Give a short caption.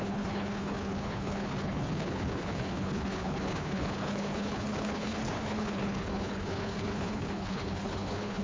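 Multirotor drone's motors and propellers running close to the on-board microphone: a loud, steady buzzing hum over a rush of air, its pitch shifting only slightly as the drone hovers and drifts.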